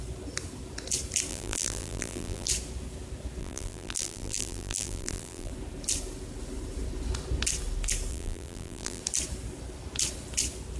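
Sharp, quiet clicks of fingertip taps typing digits on a smartphone's on-screen keyboard, in quick groups of three or four every few seconds.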